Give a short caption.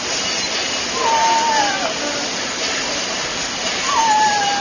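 Neapolitan Mastiff puppy whining.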